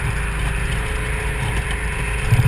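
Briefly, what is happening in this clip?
2003 SVT Mustang Cobra's supercharged 4.6-litre V8 cruising at freeway speed, heard from the open cabin with the top down, mixed with wind and road noise; the engine note shifts up and down.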